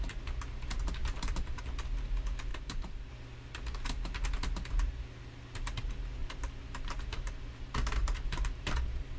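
Typing on a computer keyboard: quick runs of keystrokes, sparser in the middle, with a louder flurry near the end, over a steady low hum.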